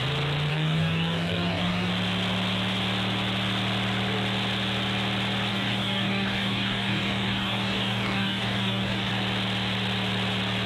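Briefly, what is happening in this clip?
A car doing a burnout.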